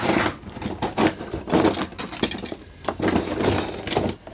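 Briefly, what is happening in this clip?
Metal kitchen utensils clinking and clattering irregularly as a hand rummages through a crammed cutlery and utensil drawer.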